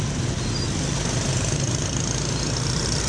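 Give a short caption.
Dense motorbike and car street traffic heard from within it: a steady rumble of engines and tyres.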